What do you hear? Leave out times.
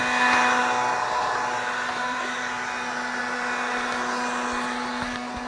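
Small rechargeable handheld vacuum cleaner running steadily as it picks up dog hairs: a steady motor hum over a rush of air.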